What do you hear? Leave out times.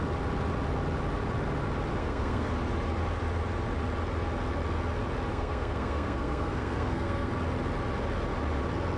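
Diamond DA-20 light aircraft's piston engine and propeller heard from inside the cockpit.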